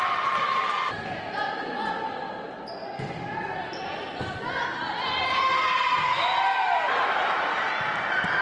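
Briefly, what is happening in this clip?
Live volleyball game sound in a gymnasium: many voices shouting and cheering, with sharp smacks of the ball being hit and landing.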